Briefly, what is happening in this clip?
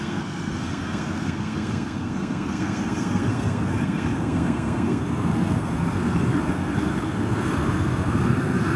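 Jet engines of an American Airlines Boeing 737-800 (CFM56 turbofans) running at taxi power as the airliner rolls past, a steady low roar that slowly grows louder.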